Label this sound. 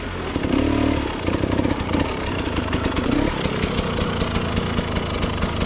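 dirt bike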